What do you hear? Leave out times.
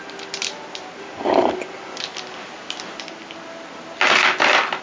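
Small game cubes clicking and clattering onto a cardboard game board and against each other.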